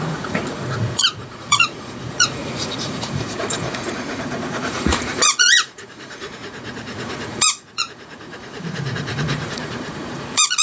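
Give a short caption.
A puppy chewing a squeaky rubber ball.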